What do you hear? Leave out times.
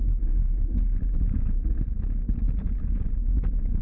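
Wind buffeting the microphone: a loud, steady low rumble with no clear engine note.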